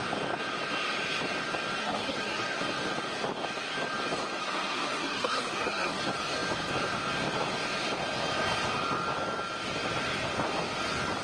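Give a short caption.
Jet aircraft engines running steadily: a constant whine of two close tones over an even rush of engine noise, holding the same level throughout.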